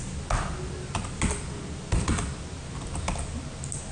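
Computer keyboard being typed slowly: about seven separate key clicks, unevenly spaced, as a terminal command is entered.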